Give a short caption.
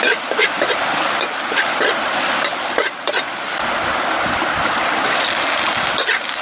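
A wood fire crackling, with a steady hiss and occasional sharp pops.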